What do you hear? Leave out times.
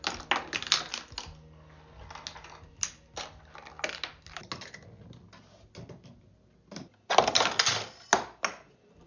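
Balls and plastic K'nex parts clicking, knocking and clattering through a K'nex and Hot Wheels track chain-reaction machine: quick runs of small clicks.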